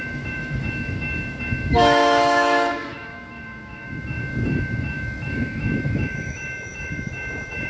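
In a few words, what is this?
train horn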